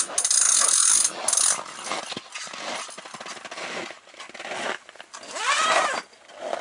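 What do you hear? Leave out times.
Fishing tackle being handled: irregular clicks, rattles and rustling.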